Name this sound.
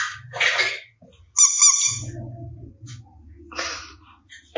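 service bell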